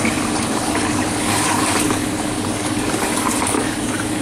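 Minced beef and yogurt gravy bubbling at a simmer in a metal pot while being stirred with a wooden spoon: a steady bubbling hiss with a few scattered soft ticks.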